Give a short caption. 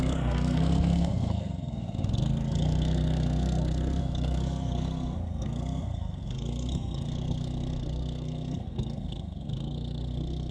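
FatCat mini bike's small four-stroke engine being ridden.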